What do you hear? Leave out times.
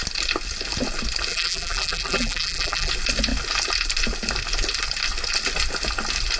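Underwater ambience heard through a GoPro's waterproof housing: a steady crackling hiss.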